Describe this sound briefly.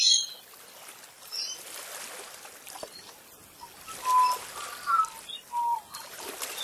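Wild birds calling.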